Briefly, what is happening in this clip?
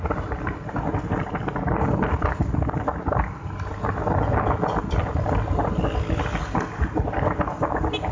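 Riding noise from a moving Yamaha Mio Sporty scooter: its small single-cylinder engine running, mixed with wind rush and road noise.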